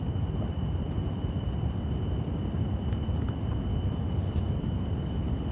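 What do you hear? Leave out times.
Portable gas canister stove burning steadily under a metal pot of water heating to steam, a constant rushing hiss.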